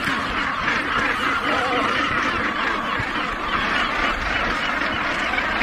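Dense, continuous chorus of harsh calls from a large northern gannet colony, many birds calling over one another.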